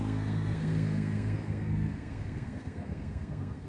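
Road vehicle engine running with a steady low hum that fades away a little past halfway, leaving a rough low traffic rumble.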